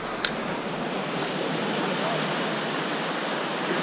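Seawater washing and surging around shoreline rocks, a steady rush with no break. A single short click about half a second in.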